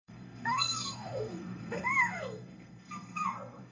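Domestic cat meowing three times, each call rising briefly and then sliding down in pitch, over a low steady hum.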